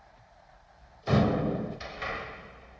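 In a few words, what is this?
door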